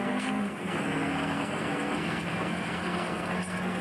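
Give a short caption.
Rally car engine heard from inside the cabin at stage pace on a gravel road, its pitch climbing and dropping again and again with each gear change and lift.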